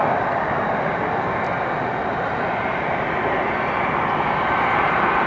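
Boeing 757-200 jetliner on final approach with landing gear down: the steady rushing noise of its engines, growing louder near the end as it closes in.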